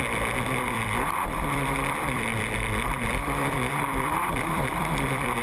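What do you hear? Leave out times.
KTM 450 SX quad's single-cylinder four-stroke engine revving hard and falling off over and over as it is ridden around a motocross track, heard from a camera on the handlebars.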